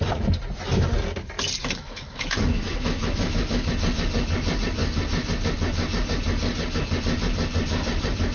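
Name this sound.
car engine cranking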